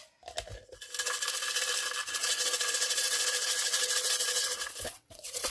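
Small folded paper slips shaken inside a black plastic cup to mix them, rattling rapidly for about four seconds after some brief handling sounds.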